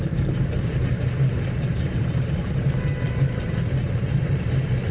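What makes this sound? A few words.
motorboat engine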